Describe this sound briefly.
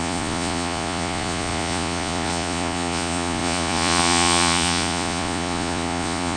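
A truck's diesel engine idling steadily.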